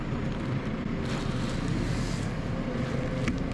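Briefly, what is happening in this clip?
Farm loader's diesel engine running steadily under load as it carries bulk bags of fertiliser on its pallet forks, with a couple of short knocks or rattles from the machine.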